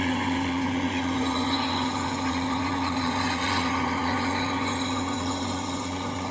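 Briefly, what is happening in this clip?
Kubota rice combine harvester running steadily under load as it harvests, a constant engine drone with a steady hum that does not change.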